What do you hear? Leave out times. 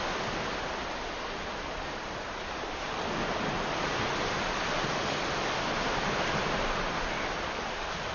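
Ocean surf washing onto a beach.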